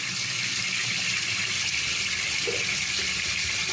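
Kitchen tap running steadily into a steel bowl of leafy greens in a stainless steel sink, rinsing the leaves.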